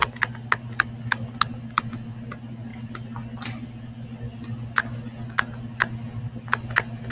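Stylus tip tapping and clicking on a tablet screen during handwriting: a string of sharp, irregularly spaced clicks over a steady low electrical hum.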